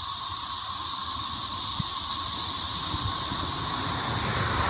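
Steady, unbroken screaming chorus of thousands of periodical cicadas, with a car going by on a nearby road toward the end.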